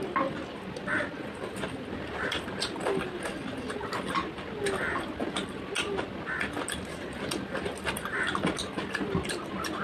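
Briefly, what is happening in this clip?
Mouth sounds of eating rice and curry by hand: irregular wet clicks and smacks of chewing.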